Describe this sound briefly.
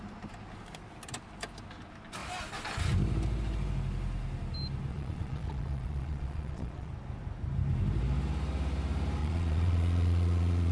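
A few light clicks.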